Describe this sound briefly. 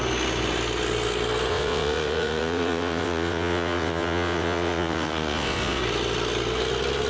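Borewell drilling rig's engine running loud and steady.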